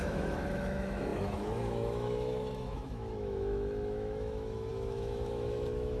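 V8 sports car engine under hard acceleration, its pitch climbing through the revs and dropping sharply twice as it shifts up, then climbing steadily again, heard from inside a car at highway speed.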